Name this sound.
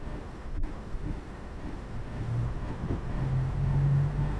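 car engine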